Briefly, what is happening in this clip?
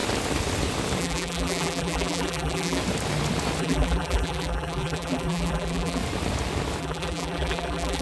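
Heavy rain shower falling on a wet paved street: a dense, steady hiss of drops splashing on the stone paving and puddles.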